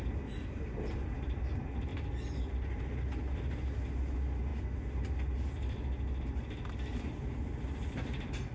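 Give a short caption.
Steady low rumble of a passenger train carriage running along the track, heard from inside the carriage, with scattered light clicks.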